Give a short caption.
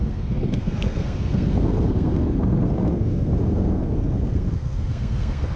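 Wind rushing over the camera microphone on a hang glider in flight: a loud, steady, buffeting rumble.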